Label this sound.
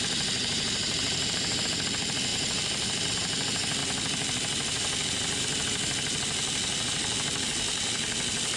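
impact wrench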